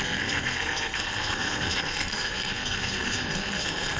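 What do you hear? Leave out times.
Sound-fitted model Pannier tank locomotive running, its on-board speaker giving a steady, rapid steam-engine running sound, mixed with the running noise of the pushed camera truck on the model track.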